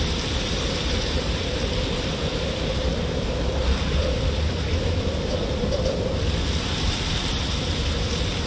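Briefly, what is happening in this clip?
Steady rain hissing over a wet city street, with a constant low rumble of city background noise underneath.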